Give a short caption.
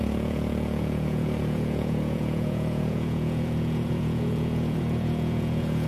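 Small engine of a rice harvester running steadily, with no break throughout.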